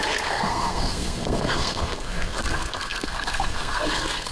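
Shallow water sloshing and splashing around flippered feet and a pontoon kickboat being pushed off a muddy bank, with scattered knocks and scrapes.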